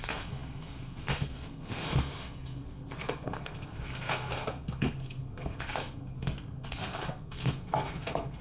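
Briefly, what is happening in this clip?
Hockey trading cards and their packs being handled and stacked on a glass counter: a run of irregular light clicks, taps and rustles.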